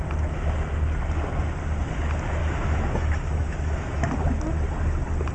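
Tidal current of a reversing falls swirling across the sea surface: a steady wash of moving water with faint scattered ticks, over a low uneven rumble.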